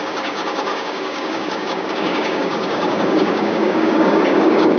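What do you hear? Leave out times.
Pen scratching across paper in quick hatching strokes as shading is drawn.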